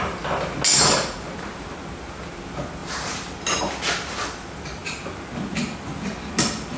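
Metal workshop clatter: an aluminum bench vise being worked and metal hand tools clinking on a cluttered workbench as a freshly deburred insert plate is taken out and a file picked up. One sharp ringing clank about a second in is the loudest, followed by lighter clicks and clinks.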